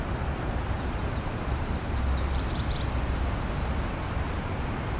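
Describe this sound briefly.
Steady rushing of a river out of sight, with a low rumble underneath.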